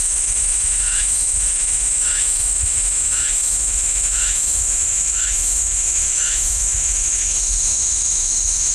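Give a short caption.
Cicadas singing: a continuous high-pitched shrill drone, overlaid with a rhythmic series of short pulsing calls.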